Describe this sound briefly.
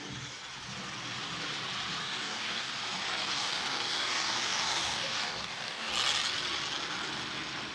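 Model railway train, a tank locomotive pulling armoured cars, running on the layout's track: a steady noise of wheels and motor that swells and fades several times as the train comes near and moves away.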